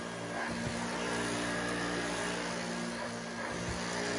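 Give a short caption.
Hoover Junior Exclusive U1206 upright vacuum cleaner running over carpet, its motor a steady hum that rises and falls slightly in level as it is pushed to and fro. A few soft thumps sound through it.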